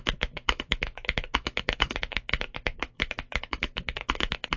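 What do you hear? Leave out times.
Continuous fast typing on a Momoka Zoo65 mechanical keyboard fitted with Silver Bullet Morandi frankenswitches, an FR4 plate and PBT keycaps: a dense run of keystrokes.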